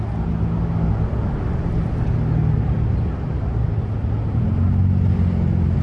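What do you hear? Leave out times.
Steady low rumble of motor traffic.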